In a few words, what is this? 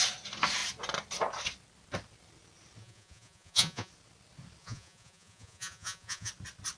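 marker writing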